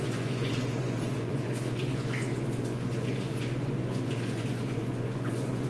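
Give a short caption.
Shower water running steadily in a small stall, with light drips and splashes as hands rub wet skin, over a constant low hum.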